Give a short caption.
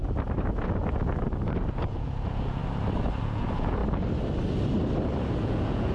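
Wind buffeting the microphone on a moving motorcycle, with the motorcycle's engine running steadily underneath.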